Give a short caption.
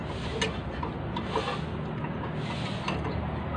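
Light metal clicks and rubbing as hands handle the front brake rotor and pads on the wheel hub, over a steady low background hum.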